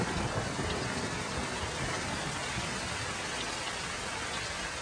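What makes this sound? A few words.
thunderstorm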